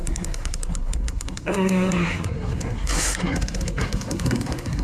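Big-game fishing reel clicking rapidly under load while a southern bluefin tuna is fought on rod and reel; the clicks come faster in the second half. A short pitched sound rises briefly about one and a half seconds in, over a steady low hum.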